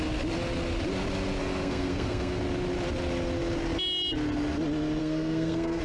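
Sport motorcycle engine running at steady revs while riding, over a constant rush of wind and road noise. The sound breaks off briefly about three and a half seconds in. The engine note then returns slightly lower and climbs slowly.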